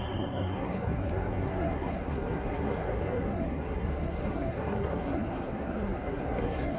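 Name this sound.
train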